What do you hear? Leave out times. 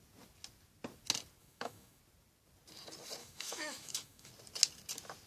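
Light taps and clicks of plastic pony figures being handled and set down on a tabletop.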